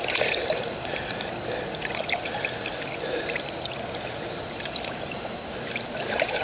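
Pond water splashing and trickling around a large largemouth bass held in the water and let go. Small splashes and drips come about half a second in, then light trickling, then a stronger slosh near the end.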